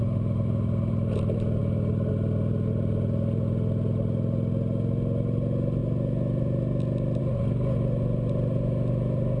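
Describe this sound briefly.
Cruiser motorcycle engine running steadily while the bike is ridden along a winding road, heard from the bike.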